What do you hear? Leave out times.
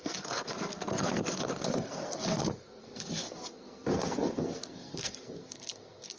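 A cardboard shipping case being handled while shrink-wrapped trading-card hobby boxes are pulled out of it and stacked on a table: an uneven run of scraping, rustling and sharp knocks.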